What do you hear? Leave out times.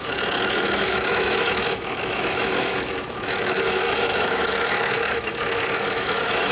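HP 7470A pen plotter drawing curves.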